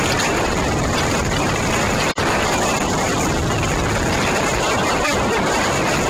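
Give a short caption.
Loud, steady wind rush buffeting the onboard microphone of an open amusement-ride capsule as it flies through the air.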